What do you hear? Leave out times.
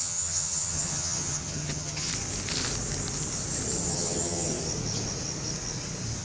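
A steady chorus of insects chirring in a high, rapidly pulsing trill.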